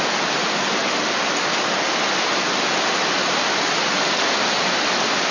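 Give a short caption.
Steady rain falling, an even hiss without let-up, with a few faint ticks of drops here and there.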